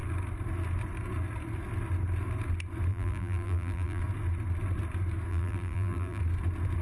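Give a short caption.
Steady low rumble of wind and road vibration on a seat-post-mounted GoPro Hero 2 camera as the bicycle rolls along an asphalt road, with a few faint ticks from bumps in the road.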